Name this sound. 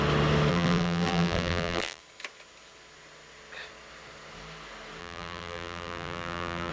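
car engine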